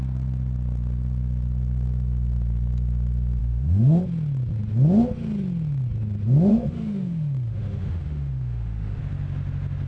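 BMW M3 cabriolet's 4.0-litre V8 through a custom stainless-steel quad-tip sport rear exhaust, idling steadily, then revved in three quick blips starting about four seconds in, each rising and dropping back, before settling again to idle.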